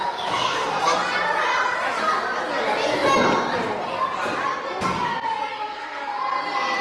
Soundscapes > Indoors
4- Crianças brincando na escola - Kids playing on school (brazilian portuguese)
Áudio gravado no Colégio Objetivo de Botafogo, na cidade do Rio de Janeiro (Rua Álvaro Ramos, n° 441) no dia 6 de outubro de 2022. Gravação originalmente feita para o documentário "Amaro: O Colégio da Memória", sobre o vizinho Colégio Santo Amaro, que fechou durante a pandemia. Áudio curto, testando volume de captação, de crianças brincando e conversando, relativamente perto do microfone. Vozes de adultos (inspetores) aparecem ocasionalmente. Foi utilizado o gravador Zoom H1N. // Audio recorded at the Objetivo School in the Botafogo neighborhood, in Rio de Janeiro, on the october 6th, 2022. Recording originally made for the brazilian documentary feature film "Amaro: The School in Our Memory", which tells the story of the Santo Amaro School, also located in Botafogo, but closed during the pandemic. Short audio, testing the recording volume. Children talking and playing on school yard, relatively close to the microphone. Made with Zoom H1N's internal mics.